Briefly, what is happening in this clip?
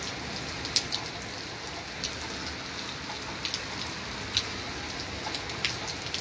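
Heavy rain falling steadily on a wet street and grass: a constant hiss with scattered sharp ticks of single drops landing.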